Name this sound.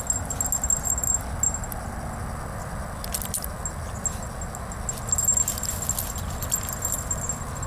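metal jingling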